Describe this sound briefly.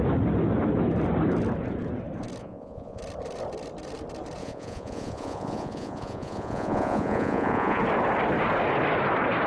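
Military fighter jets flying low past.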